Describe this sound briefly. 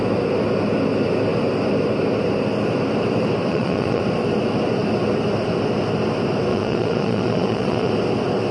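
The San Francisco cable car system's winding machinery running: large grooved sheaves and their electric drive turning the hauling cables. A loud, steady mechanical hum and whir that never changes.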